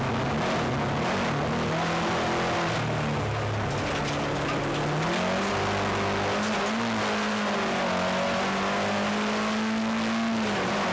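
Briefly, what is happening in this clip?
Ford Escort race car's engine heard from inside the cabin, running hard under load, its pitch rising and dropping again and again through gear changes and throttle lifts, over steady tyre and road noise from the loose track.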